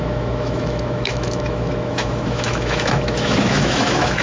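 Steady low hum, with a single sharp click about a second in, then a knock and a stretch of rustling handling noise near the end.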